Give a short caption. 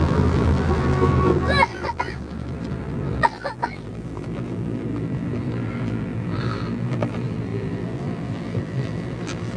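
Car engine and road rumble heard from inside a moving car, with faint voices now and then.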